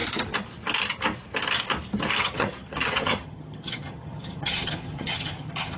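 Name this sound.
ratchet wrench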